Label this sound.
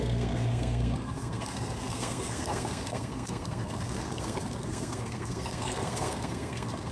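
boat engine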